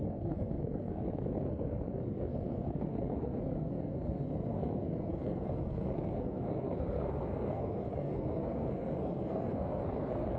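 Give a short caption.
Wind buffeting the microphone of a camera moving along an open road: a loud, steady rumble with no engine note in it.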